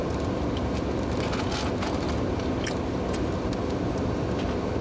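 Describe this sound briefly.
Steady low hum inside a car, with scattered faint clicks and crinkles of someone eating out of a takeout container.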